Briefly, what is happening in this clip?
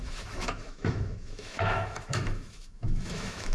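Hands-on carpentry on wooden framing: irregular knocks, scrapes and rubbing of lumber and hardware.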